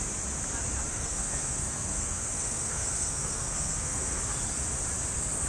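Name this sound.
crow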